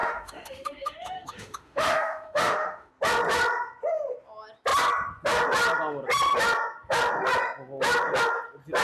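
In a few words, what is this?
dog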